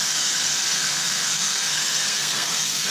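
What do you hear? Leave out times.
CNC plasma table's plasma torch cutting sheet metal.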